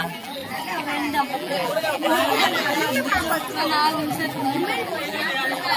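Several people talking at once: a group's overlapping chatter.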